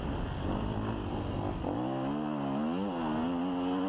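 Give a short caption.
KTM EXC 250 F's single-cylinder four-stroke enduro engine running hard under load, its pitch climbing and dropping again and again as the throttle is worked through the gears.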